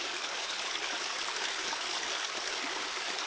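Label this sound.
creek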